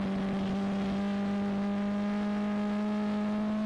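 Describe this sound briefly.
Onboard sound of a Honda SC77 CBR1000RR's inline-four engine on track with wind rush. The engine note sweeps down and back up in long glides as the throttle is closed and opened.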